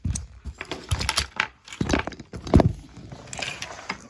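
Handling noise: a scatter of light clicks and knocks of plastic toys and a handheld camera being moved about, the sharpest knock a little under three seconds in.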